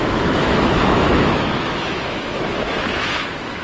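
Sea surf washing in and breaking, swelling about half a second in and then easing off, with wind buffeting the microphone.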